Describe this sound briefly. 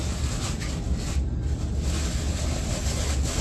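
Styrofoam packing and plastic wrap rustling and rubbing as parts are handled in a foam tray, irregular and scratchy, over a steady low hum.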